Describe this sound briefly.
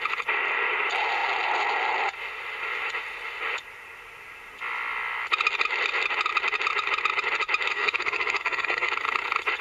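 Static and noise hiss from a Vogurtime AM-FM kit radio's speaker as the AM tuning dial is turned. The hiss cuts in and out abruptly as the dial moves.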